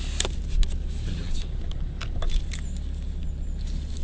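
Car keys with a remote key fob jingling and clicking in the hand, several short sharp clicks over a steady low rumble.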